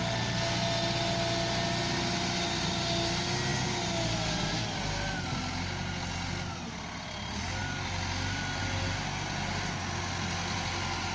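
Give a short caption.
Liebherr L554 2plus2 wheel loader's diesel engine running steadily under load as the machine drives and works its bucket in dirt, with a whine that rises and falls in pitch now and then.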